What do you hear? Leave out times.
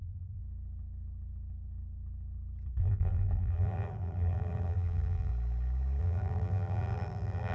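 Mitsubishi Lancer Evolution X's turbocharged four-cylinder engine, tuned to 500 hp, idling with two short blips of the throttle.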